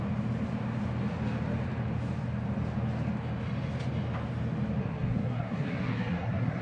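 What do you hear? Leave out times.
A steady low machine hum, unchanging in level, with a couple of faint clicks over it.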